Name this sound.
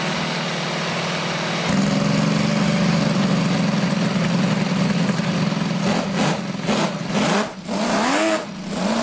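model engine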